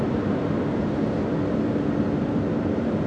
Soundscapes > Urban
Saint Nazaire industrial harbour cranes 1
cranes, docks, engine, field-recording, harbour, industrial, machine, Montoir-de-Bretagne, Saint-Nazaire, soybeans